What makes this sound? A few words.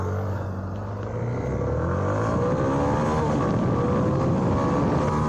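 motorcycle engine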